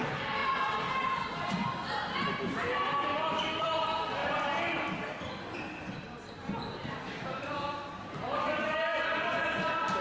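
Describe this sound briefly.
Floorball game in an echoing sports hall: players' voices calling out over many scattered clicks and knocks from sticks, ball and feet on the court.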